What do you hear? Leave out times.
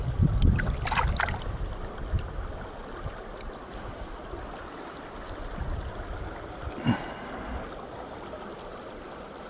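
Shallow river running over rocks, a steady rush of water.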